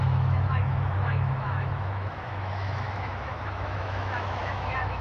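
Low, steady motor vehicle engine hum that drops in level about halfway through, with faint voices in the background.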